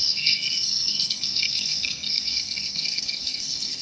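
Swiftlets' dense, high twittering chirps, continuous with no break, as the flock circles a swiftlet house and goes in through its entry holes.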